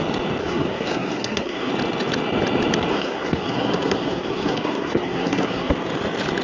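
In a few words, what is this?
handling noise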